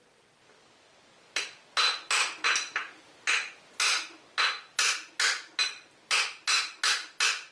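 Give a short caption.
Hammer blows on a copper drift, driving a stuck shaft out of a lathe's feed gearbox.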